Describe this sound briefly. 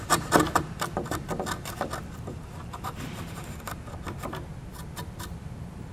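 Steel bench chisel pushed by hand, paring and scraping the bottom of a butt hinge recess cut in pine.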